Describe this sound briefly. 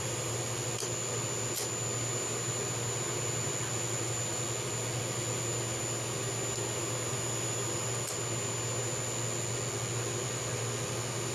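CNC mill spindle, on a variable-frequency drive, running steadily with a low hum and a steady high whine while it drives an M5 roll-form tap in a tapping head into hole after hole.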